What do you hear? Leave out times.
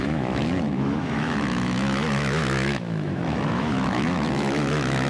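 Racing ATV (quad) engines revving hard, pitch climbing and falling again and again as the riders accelerate, shift and back off through the corners and hills.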